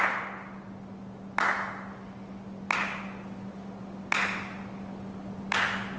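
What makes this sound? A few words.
clapping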